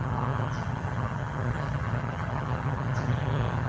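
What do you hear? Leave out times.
Steady low outdoor background rumble with a few faint, short bird calls.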